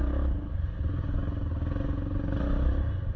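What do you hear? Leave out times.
Off-road dirt bike engine running and revving up and down under load.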